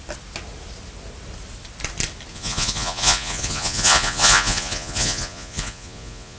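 Foil trading-card pack wrapper being torn open and crinkled by hand. The crackling tearing starts about one and a half seconds in, is loudest in the middle and dies away near the end, after a few faint clicks of cards being handled at the start.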